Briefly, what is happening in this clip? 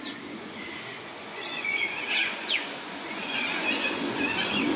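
Outdoor birdsong.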